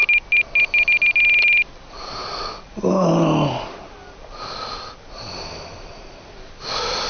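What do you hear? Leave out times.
Spektrum NX8 radio-control transmitter giving quick runs of short, high beeps as the trim is stepped.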